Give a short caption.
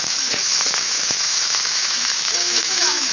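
Chopped onion and green chillies sizzling in hot oil in a wok, with a few sharp clicks of a metal spatula against the pan as they are stirred.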